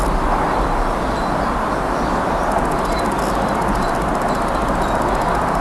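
Steady outdoor background noise with a faint high bird chirp now and then.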